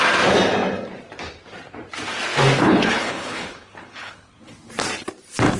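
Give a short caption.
A run of knocks and thuds.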